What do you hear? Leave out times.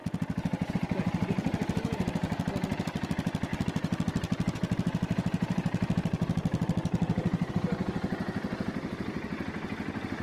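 Yamaha MT-03 motorcycle engine running through its exhaust while the bike stands still: idling, and revved up and held higher for stretches.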